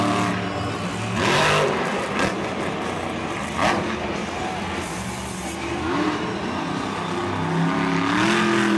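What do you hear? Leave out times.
Monster truck engine revving up and easing off as the truck drives at and jumps a dirt ramp, over steady crowd noise.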